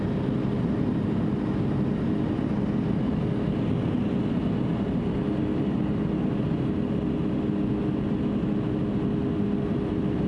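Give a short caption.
Pilatus Porter's engine and propeller running steadily in cruise flight, heard from inside the cabin as a loud, even drone with several held tones.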